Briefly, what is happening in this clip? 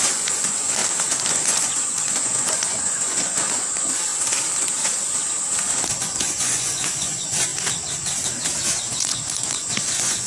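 Cassava leaves and stalks rustling and crackling as the plants are handled and pulled up by hand.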